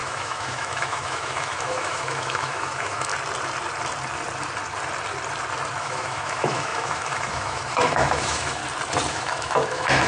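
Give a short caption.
Pork and taro chunks sizzling in a stainless steel pot, a steady hiss.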